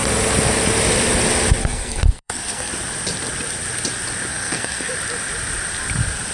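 Steady outdoor rushing noise on a phone microphone, with two handling knocks about two seconds in, then a brief dropout, after which the background is a quieter steady hiss.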